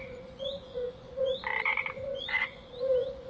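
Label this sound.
frog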